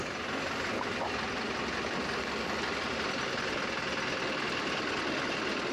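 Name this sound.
train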